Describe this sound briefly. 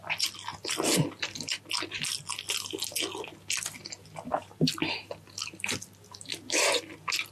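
Close-miked eating: a person chewing and biting food.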